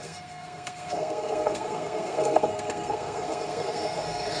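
Old York Borg Warner reciprocating automotive AC compressor running, pulley-driven by an electric motor on a variable frequency drive, with a steady high whine. The mechanical running sound grows louder about a second in.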